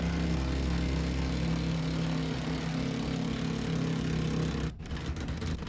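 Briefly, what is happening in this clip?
A forklift's diesel engine being started.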